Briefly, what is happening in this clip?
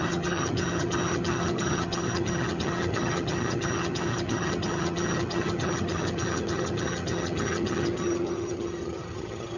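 Laser engravers at work: a steady machine hum with a constant tone throughout.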